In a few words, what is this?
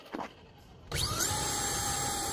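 RC car motor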